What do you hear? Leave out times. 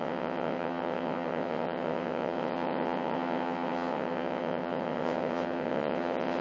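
Diesel engine of a 1988 Peterbilt 357 rollback truck running steadily, a loud mechanical drone, while the truck's hydraulic rollback bed tilts back.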